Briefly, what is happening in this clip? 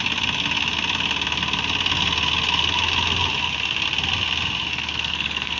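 Tractor-mounted harvester running steadily under load: the Massey Ferguson 7250 DI tractor's diesel engine driving the threshing drum and blower, with a constant high whir over the engine.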